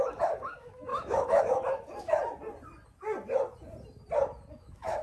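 Dogs barking and yipping in short sharp bursts: a quick run of barks in the first couple of seconds, then single barks about once a second.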